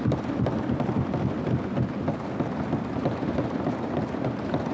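Members of a legislative assembly applauding by thumping on their desks: a dense, steady run of irregular thuds.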